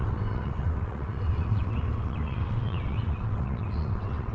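Steady wind noise buffeting the microphone, with a few faint bird chirps about two seconds in.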